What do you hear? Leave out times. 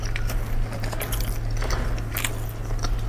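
Close-miked eating sounds: bites and chewing of flatbread with paneer curry, with many small mouth clicks and smacks scattered throughout, over a steady low hum.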